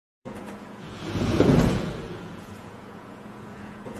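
Steady hum of a robotics lab with a single rushing swell of movement that builds about half a second in, peaks and fades, as the swinging box and the two robot arms move.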